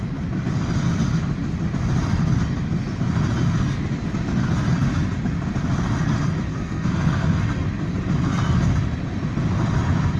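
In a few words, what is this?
freight train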